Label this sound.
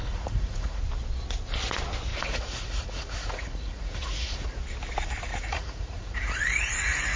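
RC helicopter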